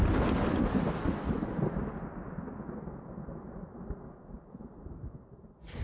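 Rumble of a large explosion dying away, fading steadily over about five seconds from loud to faint, then cut off abruptly near the end.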